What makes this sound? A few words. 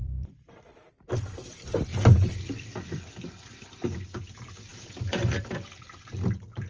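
water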